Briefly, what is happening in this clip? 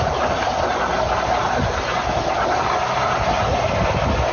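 CNC plasma cutter's arc hissing steadily while it cuts.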